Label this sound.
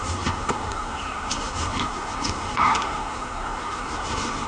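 knocks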